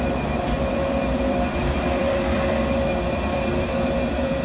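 JR East 485-series electric train cars rolling slowly past along a station platform: a steady low rumble with several held humming tones from the running gear and equipment.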